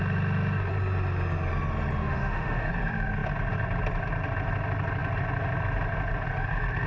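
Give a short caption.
Motorcycle engines running at road speed.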